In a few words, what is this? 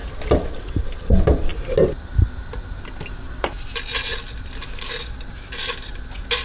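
kitchen tap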